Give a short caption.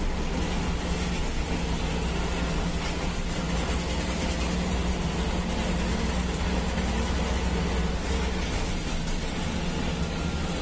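Ikarbus IK-103 city bus under way, heard inside the passenger cabin: a steady, loud engine drone with road and body noise throughout.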